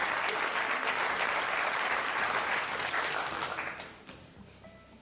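Studio audience applauding, dying away about three and a half seconds in.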